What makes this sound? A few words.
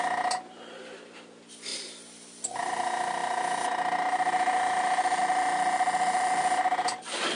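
air compressor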